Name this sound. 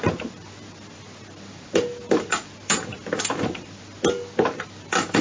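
torque wrench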